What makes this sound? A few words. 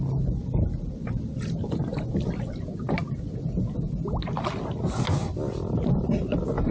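kayak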